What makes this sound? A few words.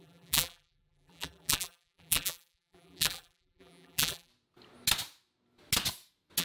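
nail gun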